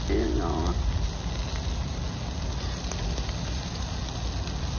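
Meat sizzling on a wire grill over glowing charcoal: a steady hiss with a few faint crackles.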